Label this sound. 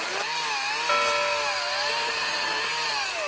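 chainsaw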